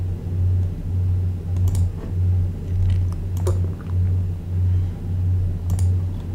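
A handful of sharp, separate computer mouse clicks, spaced a second or more apart, over a low, wavering background hum.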